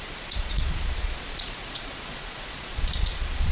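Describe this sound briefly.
Computer mouse clicking: a dozen or so short, sharp, irregular clicks, some in quick pairs.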